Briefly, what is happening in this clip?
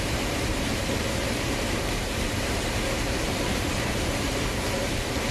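Gleaner combine harvesting corn, heard from inside the cab: the engine and threshing machinery run in a steady, loud drone with a low rumble.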